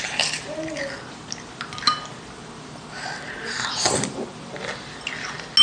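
Metal spoon clinking against a cereal bowl: a light clink about two seconds in and a sharp, ringing clink near the end, the loudest sound. Between them are soft sounds of a small child eating from the spoon.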